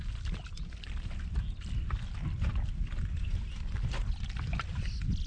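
Shallow water and mud splashing and sloshing irregularly, with scattered small clicks and splashes over a steady low rumble.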